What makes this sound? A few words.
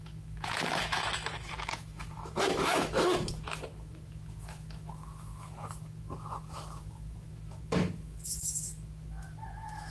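zipper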